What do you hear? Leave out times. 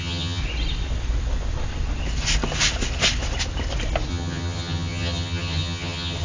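Golden retriever licking at an outdoor hose faucet: irregular wet tongue clicks and slurps.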